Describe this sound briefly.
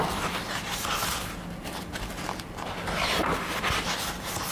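Pages of a softcover photobook with a PVC jacket being turned by hand: repeated paper rustles and soft flicks with short pauses between them.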